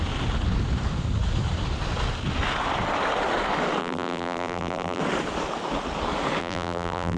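Skis sliding over snow, with wind rushing on the microphone. A low buffeting rumble at first gives way, about two and a half seconds in, to a louder hiss of the skis on the snow, which eases off near the end.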